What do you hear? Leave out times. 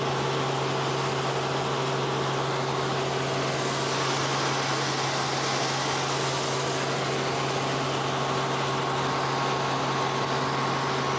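Helicopter in flight heard from inside the cabin: a steady drone of engine and rotor with a constant hum.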